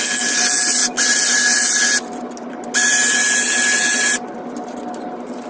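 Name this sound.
hedge trimmer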